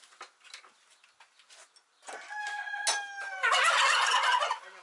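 Domestic fowl calling: a drawn-out call falling slightly in pitch starts about two seconds in, then a louder harsh rattling call follows for about a second. A few faint knocks come before the calls.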